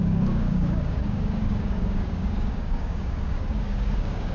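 Steady low rumble of background noise with faint, indistinct voices, strongest in the first second.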